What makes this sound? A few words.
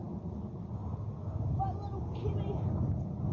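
horse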